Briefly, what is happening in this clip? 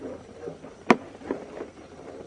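Push cable of a RIDGID sewer inspection camera being fed by hand down the pipe: a steady low rustle and scrape, with a few sharp clicks.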